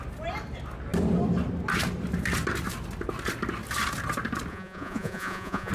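A dog pushing a hard plastic ball across a concrete floor: a loud bump about a second in, then a run of irregular knocks and scrapes as the ball is nosed and mouthed along.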